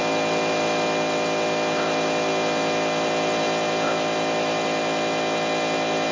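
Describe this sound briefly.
Steady electrical hum of a CNC pen-drawing machine, a dense cluster of fixed tones that holds at one level while the pen draws.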